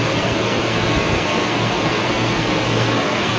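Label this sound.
hiss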